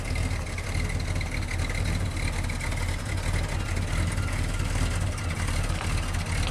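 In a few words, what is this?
car engine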